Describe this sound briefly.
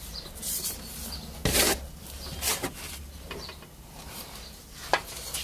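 Handling noise as a handheld camera is moved about under a car: scattered knocks and rubbing.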